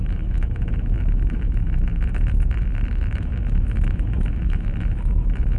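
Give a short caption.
Car driving, picked up by a dashcam's microphone.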